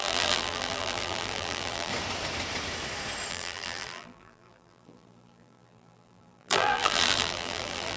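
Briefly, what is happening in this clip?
Dodge truck's 318 V8, fitted with a new aftermarket four-barrel carburettor, running.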